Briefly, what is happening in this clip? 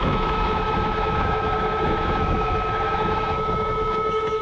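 Traxxas X-Maxx's brushless electric motor and drivetrain whining, heard from on board as the RC truck drives back and forth through snow with its plow blade, over a steady high tone.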